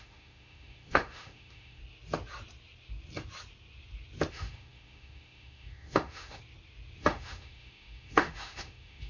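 Kitchen knife slicing two kielbasa sausages into rounds on a wooden cutting board. Each cut ends in a faint, sharp tap of the blade on the board, roughly once a second.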